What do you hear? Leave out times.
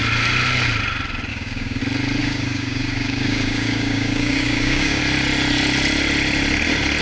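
A Polaris Outlaw 525 ATV's KTM-built single-cylinder four-stroke engine running under way, its note rising and falling with the throttle.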